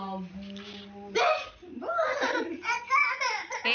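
A baby laughing in short rapid bursts while being played with, after a held vocal sound at the start.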